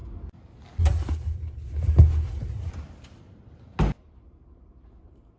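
Locker door being handled: knocks and rattling about a second in and again around two seconds, then one short sharp slam shut at about four seconds.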